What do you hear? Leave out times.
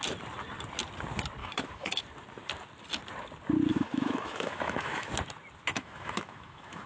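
Irregular crunches and clicks of footsteps shifting on loose rock and gravel.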